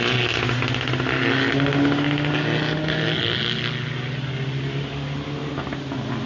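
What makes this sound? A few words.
rally car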